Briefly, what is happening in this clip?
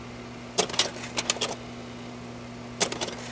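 Steady low electrical hum, with two short clusters of rapid sharp clicks.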